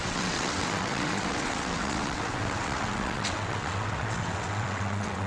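Road traffic: a motor vehicle's engine running nearby, a low drone that shifts in pitch, over steady traffic noise. A single sharp click about three seconds in.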